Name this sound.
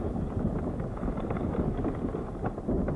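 rumble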